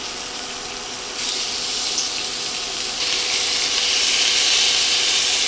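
Raw chicken breasts sizzling in hot butter in a skillet as they are laid in for a sear. The sizzle gets louder in two steps, about one and a half and three seconds in, as more breasts go into the pan.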